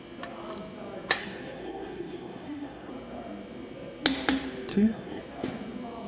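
Click-type torque wrench releasing at its 75 ft-lb setting on the cylinder head bolts of an IH C-153 engine: one sharp click about a second in, then two quick clicks a little past four seconds. A man's voice counts a bolt near the end.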